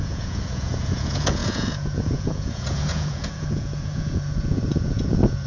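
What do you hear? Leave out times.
Engine of a lifted Willys pickup running at low revs as it crawls over boulders, its pitch lifting briefly a few times with small throttle rises. Sharp clicks and knocks are scattered throughout.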